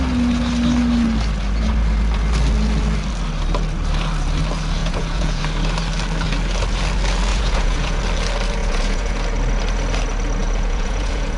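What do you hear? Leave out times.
Hägglunds Bv206 tracked all-terrain vehicle driving over rough ground, its engine running with revs that rise and fall.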